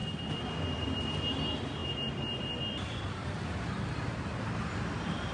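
Street traffic noise: a steady low rumble of passing vehicles. A high, steady two-note tone sounds over it for the first three seconds or so.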